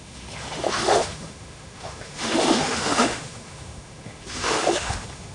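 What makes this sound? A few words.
water lapping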